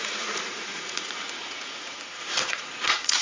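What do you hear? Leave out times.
Thin plastic protective film being peeled off a tablet's back and crinkled in the hand.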